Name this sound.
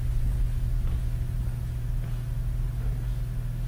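electrical hum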